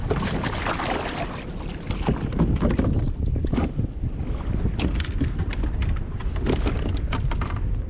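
Wind buffeting the microphone over water lapping at a kayak's plastic hull, with scattered sharp knocks and splashes from a landed uku (green jobfish) being handled at the side of the kayak.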